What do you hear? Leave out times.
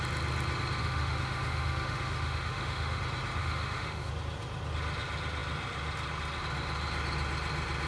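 Cabin sound of a DAF SB4000 city bus with Jonckheere body on the move: its diesel engine runs with a steady low rumble.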